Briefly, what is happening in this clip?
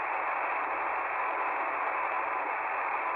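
Shortwave receiver hiss from a software-defined radio on the 40-metre amateur band.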